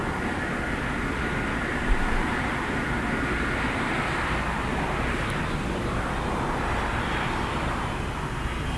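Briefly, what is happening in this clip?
Jet engines of a Boeing 747, the Shuttle Carrier Aircraft, running at low power as it taxis, heard from a distance as a steady rushing noise with a faint high whine.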